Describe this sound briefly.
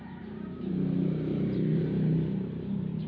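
Outdoor ambience of small birds chirping over and over.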